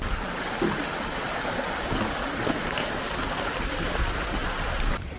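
Geothermal hot spring giving a steady rushing hiss that cuts in abruptly just after the start and cuts off abruptly near the end, over a low rumble.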